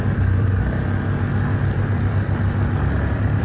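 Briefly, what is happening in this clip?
Yamaha ATV engine running under way on a trail, its note rising and falling as the throttle is worked.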